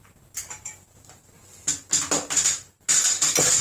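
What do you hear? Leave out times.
Metal wire bails of swing-top bottle caps clinking and rattling against a glass wine bottle and the loose parts on the tray as a cap is fitted.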